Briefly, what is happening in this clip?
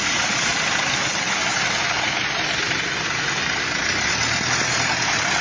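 Heavy diesel engine idling at a steady, unchanging level.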